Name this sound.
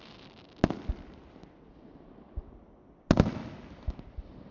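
fireworks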